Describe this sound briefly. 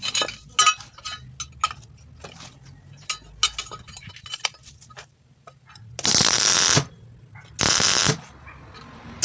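MIG welder tack-welding a small steel plate.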